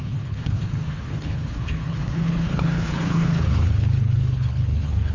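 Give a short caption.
A vehicle engine running.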